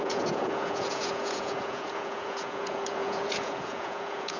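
A steady hum holding one pitch under a background hiss, with scattered light ticks and rubs close to the microphone, the sharpest about three and a half and four and a half seconds in.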